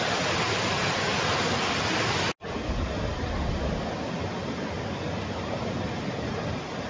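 Water cascading over rocks in a small waterfall, a steady full rush. It breaks off abruptly about two seconds in, then gives way to a mountain river's rapids rushing, a little softer and deeper.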